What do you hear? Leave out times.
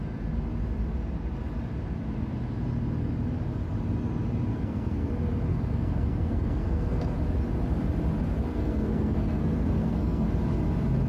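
TEP70BS diesel locomotive running past on its way into the station.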